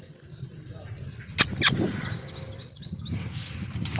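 A small bird chirping in a quick run of short, high notes, about five a second, with two sharp clicks about halfway through.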